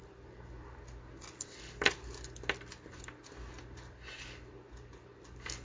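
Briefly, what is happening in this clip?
Gold-tone chainmail jump rings of a flower bracelet clinking faintly as fingers shift and straighten it on a marble tabletop, with a few sharp clicks. The jump rings move around a lot and are hard to lay flat.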